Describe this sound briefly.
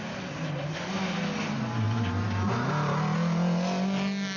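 A slalom race car's engine revving hard and lifting off over and over as it is driven through the cones.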